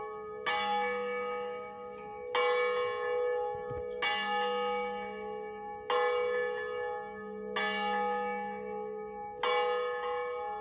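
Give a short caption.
A single church bell swung full circle in the Ambrosian system, ringing a distesa as the noon bell.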